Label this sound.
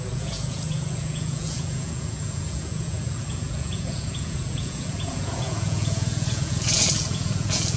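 traffic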